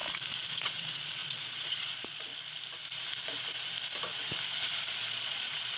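Sliced onions sizzling in hot cooking oil in a stone-coated frying pan, stirred with a wooden spatula: a steady frying hiss with scattered small pops and spatula clicks.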